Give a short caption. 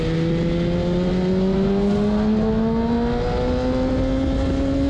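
Kawasaki ZX-6R 636's inline-four engine through a Carbox racing exhaust, heard from the rider's seat.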